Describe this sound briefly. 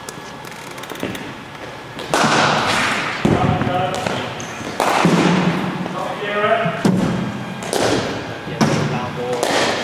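Four sharp knocks of cricket balls being struck and hitting the nets, each ringing on in the large hall, with faint voices in between.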